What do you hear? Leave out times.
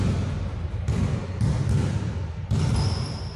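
Basketball bouncing on a hard indoor court: a steady run of irregular thuds echoing in a large hall.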